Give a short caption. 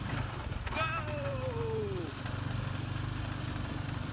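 Honda ATV engine running steadily while riding, with wind buffeting the phone's microphone.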